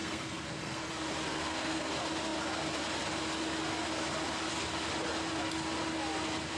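A steady rushing noise with a faint, even hum underneath.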